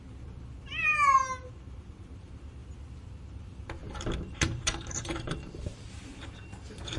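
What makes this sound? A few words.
cat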